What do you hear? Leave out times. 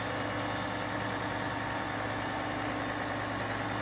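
Diesel engine of a Mercedes-Benz Actros fire truck idling, a steady low hum that holds unchanged throughout.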